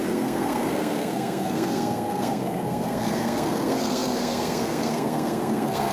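NASCAR stock cars' V8 engines running at racing speed as a pack passes the grandstand: a loud, continuous drone with engine pitch rising and falling as individual cars go by.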